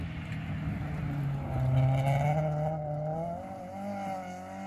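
Rally car at full throttle approaching and sweeping past on gravel. The engine note climbs and wavers as the revs change, loudest about two seconds in.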